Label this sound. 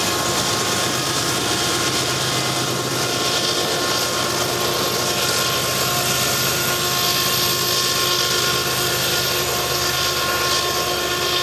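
freight train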